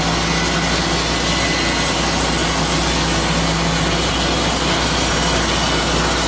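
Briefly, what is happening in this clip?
Petrol engine of a Lucas portable swing-blade sawmill running steadily as the circular blade cuts a board from a log.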